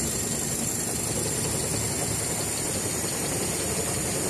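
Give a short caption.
Full-embossing toilet roll rewinding machine running at steady speed: a continuous mechanical running noise with hiss and a steady high-pitched whine.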